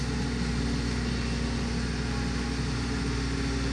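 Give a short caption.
Kobelco tracked excavator's diesel engine running steadily as the boom and bucket work through brush.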